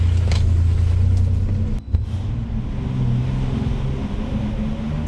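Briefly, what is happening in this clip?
Chevrolet S-10 Blazer's engine running while driving, heard inside the cab with the doors removed.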